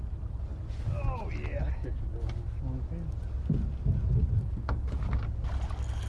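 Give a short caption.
Steady low wind rumble on the microphone.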